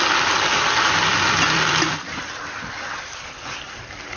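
Marinated duck pieces sizzling in hot oil with lemongrass, garlic and shallots as they are stir-fried with chopsticks: the meat going in to sear. The sizzle drops sharply about two seconds in and carries on quieter.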